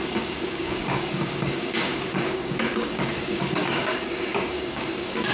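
Shallots and garlic sizzling in oil in a stainless steel pan, stirred with a metal spoon that knocks and scrapes against the pan several times, most sharply near the middle and end.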